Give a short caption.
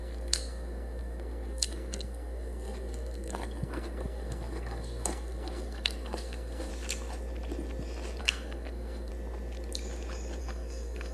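A person chewing and biting food close to the microphone, with sharp mouth clicks and crunches scattered throughout, over a steady low hum.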